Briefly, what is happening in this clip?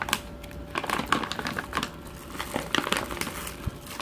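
Brown paper food wrapper crinkling and rustling in irregular bunches as it is unfolded from a takeaway portion of fried rice.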